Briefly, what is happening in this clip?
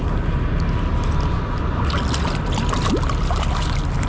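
Steady low drone of a passing barge's towboat engine.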